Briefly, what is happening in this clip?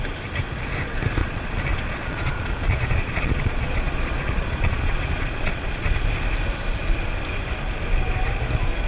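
Wind buffeting the microphone of a handlebar-mounted camera, with tyre and road noise from a road bike riding along, and scattered light clicks.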